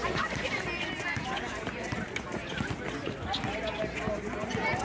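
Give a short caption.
Pickup basketball game on an outdoor asphalt court: a basketball bouncing as it is dribbled, with running footsteps. Spectators' voices talk and call out throughout.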